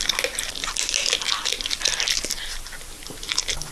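A dog crunching and chewing a hard treat stick, a quick run of sharp crunches that thins out after about two seconds.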